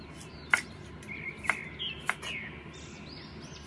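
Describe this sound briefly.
Cleaver chopping through cucumber onto a wooden cutting board, sharp knocks at uneven intervals. Birds chirp in the background between the cuts.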